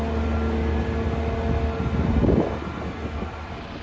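Diesel engine of a boatyard travel lift running steadily while the boat hangs in its lifting straps, with a short louder rush about two and a half seconds in.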